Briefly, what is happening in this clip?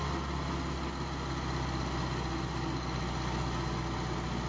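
Vermeer 630 stump grinder's gasoline engine running steadily.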